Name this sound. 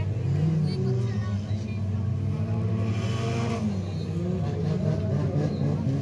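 car engine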